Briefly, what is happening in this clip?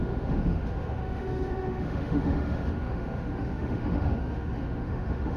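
Electric commuter train on the Narita Line running at speed, heard from inside the carriage: a steady rumble of wheels on rails with occasional faint clicks, and a thin steady high whine over it.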